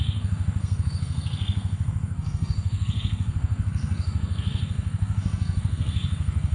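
A small engine running steadily nearby with a rapid low throb, and a bird repeating a short high chirp about every one and a half seconds.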